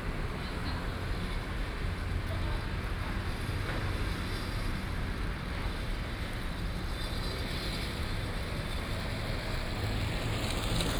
Tiehua Rd., Taitung City - Traffic Sound
Traffic Sound, in the Abandoned train station, Binaural recordings, Zoom H4n+ Soundman OKM II